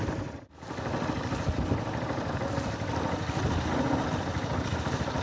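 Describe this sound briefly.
Small boat outboard motor running steadily under way.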